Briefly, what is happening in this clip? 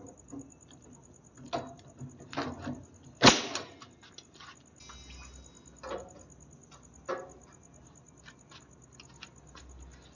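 Manual nail gun firing nails through a perforated metal strip into concrete.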